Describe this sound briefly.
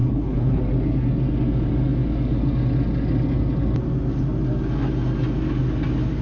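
Diesel engine of a grapple-armed excavator running steadily under load, with a higher tone from its hydraulics that comes and goes as the boom swings and the grapple handles brush.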